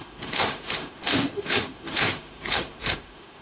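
Computer keyboard keys being tapped: about nine irregular keystrokes over roughly three seconds, then stopping.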